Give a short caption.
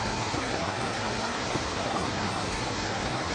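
Mountain stream rushing in whitewater cascades over boulders: a steady, even noise.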